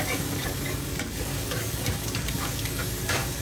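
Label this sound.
frying food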